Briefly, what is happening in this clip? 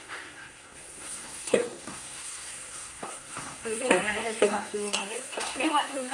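Onion and spice masala with freshly added ginger-garlic paste sizzling in oil in a pan as it is stirred.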